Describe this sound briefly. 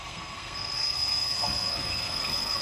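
A JR Shikoku single-car diesel railcar approaches and runs into the station.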